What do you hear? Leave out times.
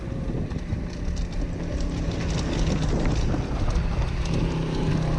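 Downhill mountain bike ridden fast over a dirt trail, heard from a camera on the rider: wind buffeting the microphone, knobby tyres on dirt and gravel, and the bike rattling over bumps.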